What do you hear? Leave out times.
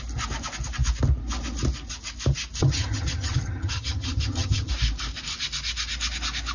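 Ink blending tool rubbed in quick, repeated strokes over a small paper cut-out, a faint scuffing of the applicator against paper as ink is worked on to darken it.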